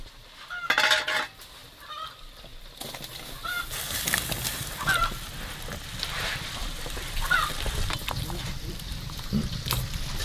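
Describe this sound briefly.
Chickens clucking.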